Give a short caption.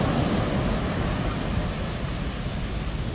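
Ocean surf washing up a sandy beach: a steady rushing of breaking waves, loudest early on and slowly fading away.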